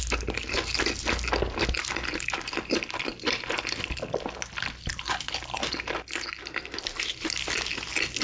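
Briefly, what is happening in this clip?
Close-miked biting and chewing of crispy sauce-glazed Korean fried chicken.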